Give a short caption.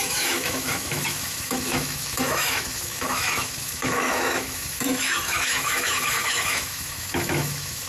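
Flat metal spatula scraping and knocking around a dark frying pan while thick paneer gravy sizzles and bubbles on the gas flame. The scraping comes in quick runs of strokes over a steady sizzle.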